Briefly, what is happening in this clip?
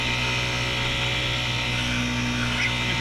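ATV engine running steadily under way.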